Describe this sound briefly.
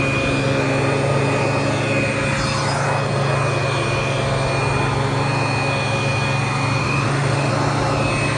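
Vax Power Pet upright vacuum cleaner running with its turbo tool.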